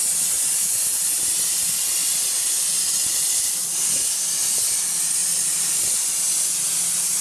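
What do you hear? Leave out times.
CNC plasma cutting torch cutting steel plate.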